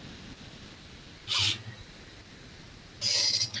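A man's single short, sharp breath noise about one and a half seconds in, followed near the end by a softer intake of breath, over near silence.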